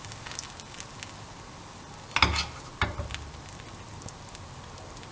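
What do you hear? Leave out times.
Buttered bread slices faintly sizzling in a pan on the stove, while creamy corn filling is spooned onto them with a spatula, giving a few sharp knocks and scrapes.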